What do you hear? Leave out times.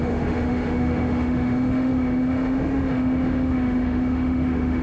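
Steady cabin noise of a vehicle driving on a highway: a constant engine hum over low tyre and road rumble.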